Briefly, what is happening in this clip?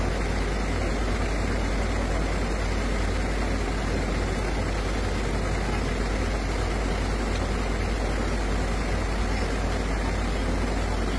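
A heavy vehicle engine idling steadily: a constant low rumble with an even noise over it, unchanging throughout.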